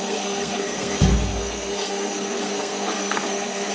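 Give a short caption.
Small metal lathe running under power, with a steady machine whine, while the tool takes a 20-thousandths cut on an aluminium wheel spacer and throws off long stringy chips.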